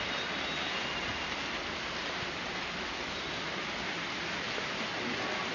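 Steady hiss of rain falling on wet ground and parked cars.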